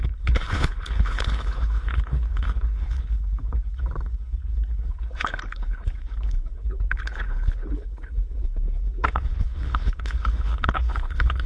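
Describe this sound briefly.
Wind buffeting the microphone of a rig-mounted camera on a windsurfer sailing fast through choppy water, with rushing spray and water splashing against board and sail.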